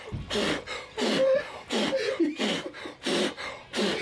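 A man breathing hard in ice-cold water, giving forceful, voiced exhales about every two-thirds of a second. This is the deliberate hard-exhale breathing used to ride out the cold shock of a plunge.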